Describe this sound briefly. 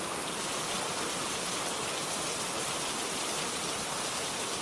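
Steady rain sound, an even unbroken hiss of falling rain with no pauses or changes.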